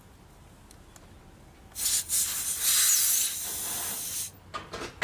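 Air hissing out of a scooter tyre valve while the screw-on chuck of a portable inflator's hose is threaded onto it, starting about two seconds in and lasting about two and a half seconds, then a few light clicks.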